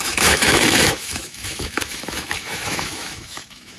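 Yellow Amazon padded mailer being torn open: a loud rip lasting under a second, starting about half a second in, then the paper crinkling and rustling as it is handled.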